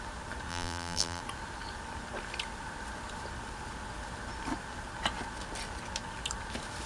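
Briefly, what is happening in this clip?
Scattered soft clicks and ticks of eating at the table: a steel knife and fork tapping and scraping on a paper plate, and a baby wipe being handled, over a faint steady hum.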